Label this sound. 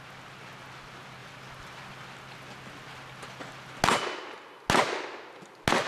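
gunshots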